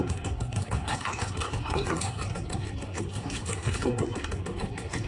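Metal balloon whisk beating egg and milk in a glass bowl: rapid, rhythmic clicking of the wires against the bowl with the liquid sloshing.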